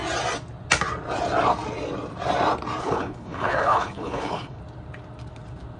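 Metal spoon stirring thick sweet pongal in a pot, about four rasping scrapes against the pan, with a sharp knock of spoon on pot about half a second in.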